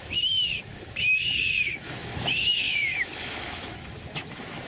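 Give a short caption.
Sea water rushing and splashing along the hull of a moving sailing yacht.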